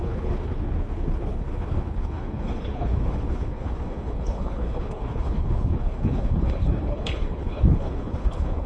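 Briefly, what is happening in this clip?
Outdoor parking-lot ambience.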